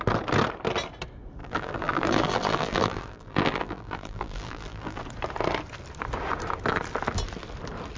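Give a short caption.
Handling trash at a dumpster: plastic bags rustling and crinkling, mixed with repeated knocks and thuds as the dumpster's hinged lid is lifted and let back down.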